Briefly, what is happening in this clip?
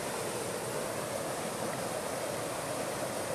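Water rushing steadily over a small waterfall and the shallow rapids of a creek.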